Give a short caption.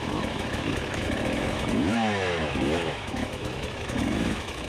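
Dirt bike engine revving up and down repeatedly under the rider's throttle.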